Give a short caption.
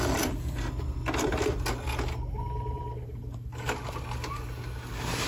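Samsung DVD/VCR combo's tape transport taking in a VHS cassette, with clicks and clattering as the cassette is drawn in and threaded to play.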